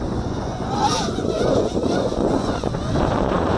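Wind buffeting the microphone with a steady low rumble, over the faint whine of a small FPV racing quadcopter's motors as it flies some way off.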